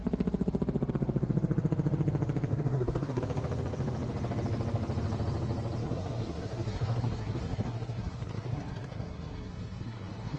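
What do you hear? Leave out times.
Coaxial-rotor firefighting helicopter with a slung water bucket flying low overhead.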